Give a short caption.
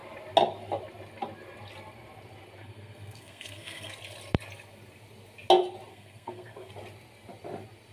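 Water poured from a jug into a pressure-cooker pot of cooking chicken, splashing onto the meat. A metal spatula clatters against the pot.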